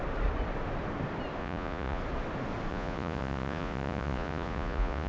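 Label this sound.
surf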